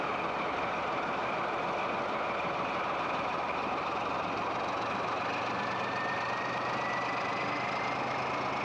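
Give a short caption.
BR Class 14 diesel-hydraulic locomotive's Paxman Ventura diesel engine working under power as the locomotive pulls away, heard close up from the cab side.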